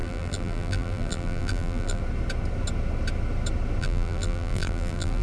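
Chevrolet Malibu turn-signal indicator clicking steadily, about two to three clicks a second, over a low steady hum.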